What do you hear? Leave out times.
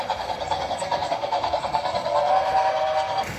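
Model trains running on a layout.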